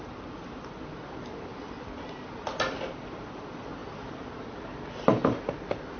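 Clinks and taps against dinner plates as food is eaten and mixed by hand: a short cluster a little under two and a half seconds in and a louder cluster of several clinks about four and a half seconds in, over steady background noise.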